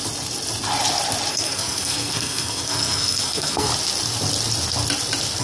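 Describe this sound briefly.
Moong and urad dal vadas deep-frying in hot oil in an iron kadhai: a steady sizzle with a few sharp ticks scattered through it.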